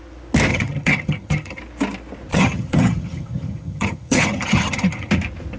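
Empty plastic Tidy Cats litter buckets tossed out of a pickup bed, clattering as they land and knock together. There are three main hits about two seconds apart, each followed by a few smaller knocks.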